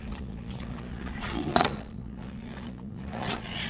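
Nylon protective-mask carrier bag being handled and turned over on a table: fabric rustling, with one sharp click about one and a half seconds in. A steady low hum sits underneath.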